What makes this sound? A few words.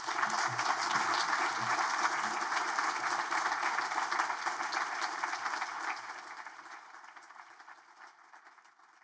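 applause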